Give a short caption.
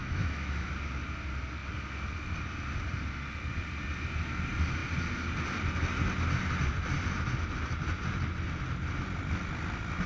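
Motorcycle engine running at road speed, mixed with wind rushing over the mounted camera's microphone.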